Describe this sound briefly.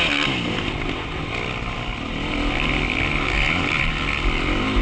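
Dirt bike engine revving up and down as it accelerates and shifts along a dirt track, heard close from the bike with low wind rumble on the microphone.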